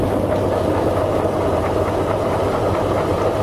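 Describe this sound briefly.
Electric meat mincer set up as a sausage stuffer, its motor running with a steady hum as minced pork is fed through into the casing.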